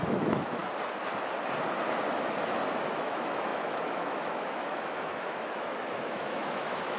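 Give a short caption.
Small ocean waves breaking on the beach and washing up the shore in a steady rush of surf.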